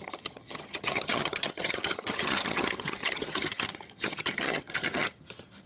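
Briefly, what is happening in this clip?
Clear plastic bag and paper wrapping crinkling and rustling by hand as a part is unwrapped, on and off with a few sharper crackles.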